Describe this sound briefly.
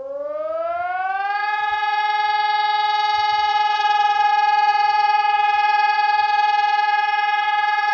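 HES 1200 siren sounding a test.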